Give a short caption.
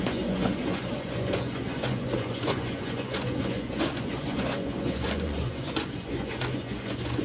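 Close-miked crunching of raw, uncooked rice grains being chewed: a dense, irregular run of small crisp cracks.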